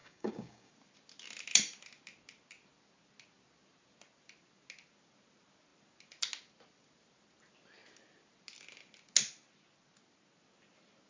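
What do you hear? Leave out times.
A hand-held lighter being struck over and over to light an oil-soaked wick: short scratchy rasps each ending in a sharp click.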